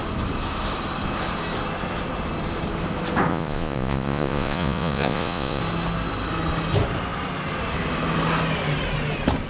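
Garbage truck's diesel engine running steadily, with a low drone and a few sharp knocks.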